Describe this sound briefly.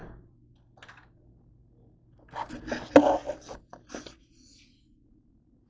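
Plastic wrapper of a pack of Oreo cookies crinkling and rustling as it is handled and opened, in several bursts with sharp clicks and knocks between them.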